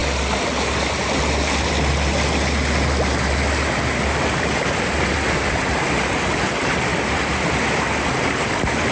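Fast-running floodwater rushing past in a steady wash, with a single sharp knock about eight and a half seconds in.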